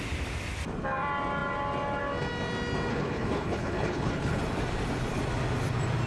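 A passing train's rumble cuts off about half a second in, and a locomotive horn sounds a chord of several notes for about a second and a half. Near the end a locomotive engine's low drone builds.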